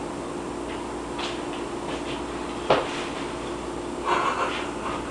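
Microwave oven running with a steady hum, a .22 cartridge inside and something burning in the cavity. A few faint crackles, and one sharp snap about two and a half seconds in.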